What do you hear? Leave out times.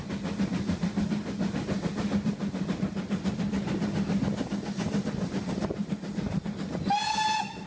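Steam-hauled train of Mk1 coaches running steadily, heard from a carriage window, with the rolling noise of the wheels on the rails.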